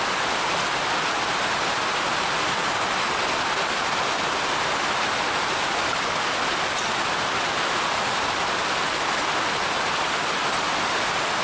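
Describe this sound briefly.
Steady rushing of a rocky stream and waterfall, an even, unbroken hiss of running water.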